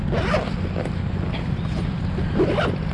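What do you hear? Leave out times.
Zipper of a fabric shoulder bag being pulled open in several short pulls.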